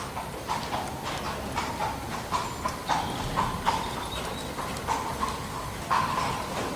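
A horse's hoofbeats on the footing of an indoor arena, in a steady rhythm of about two a second as the horse works under saddle.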